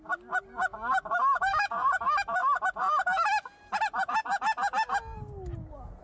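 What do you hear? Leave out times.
Canada geese honking and clucking.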